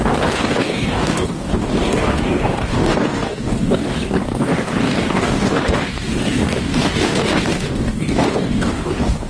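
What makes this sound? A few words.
wind noise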